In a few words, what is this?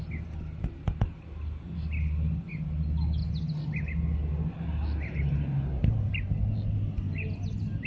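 bird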